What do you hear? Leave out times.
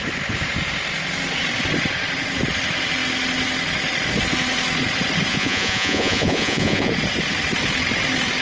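Backhoe's diesel engine running steadily.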